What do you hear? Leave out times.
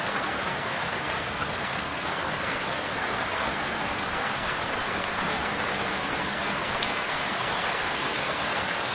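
Steady rainfall, an even hiss of rain on a surface with a few slightly louder spatters.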